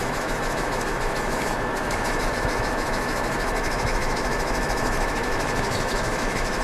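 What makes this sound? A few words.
matcha whisk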